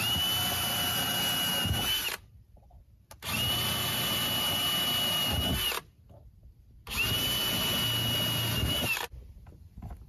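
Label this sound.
drill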